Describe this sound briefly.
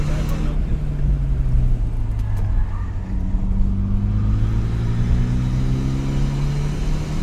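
Car engine heard from inside the cabin while being driven on a race track, over a constant road rumble.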